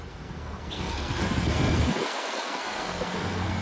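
Street traffic: a motor vehicle passing close, its noise building to a peak about two seconds in over a steady low rumble.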